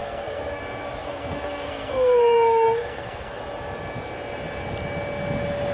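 Airbus A321-211's CFM56 jet engines running at taxi power: a steady whine over a broad rush. About one and a half seconds in, a louder separate tone sounds for just under a second, sliding slightly down in pitch.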